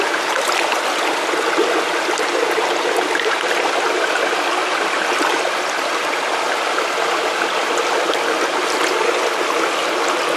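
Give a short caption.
Shallow stream water running and trickling over rocks, steady throughout.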